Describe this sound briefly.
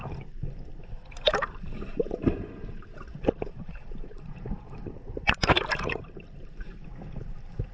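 Underwater sound as heard through a diving action camera's housing: a dull, muffled wash of water with gurgling bubbles and many scattered clicks and knocks.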